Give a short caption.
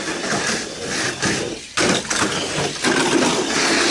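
Box-stock Tamiya Mini 4WD cars racing along a plastic track: a dense, rapid clatter of the small cars' rollers and plastic bodies rattling against the track walls.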